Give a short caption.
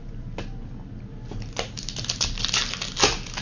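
Foil wrappers of Upper Deck hockey card packs crinkling and tearing as packs are opened and cards handled, in irregular bursts of crackles.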